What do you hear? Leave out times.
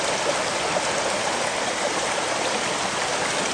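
Small rocky stream rushing steadily, water running over stones in small cascades.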